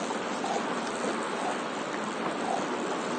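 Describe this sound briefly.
Small waves lapping against a stand-up paddleboard on open sea.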